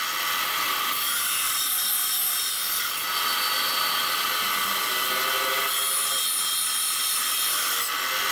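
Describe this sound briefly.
Benchtop band saw running and cutting through a strip of wood.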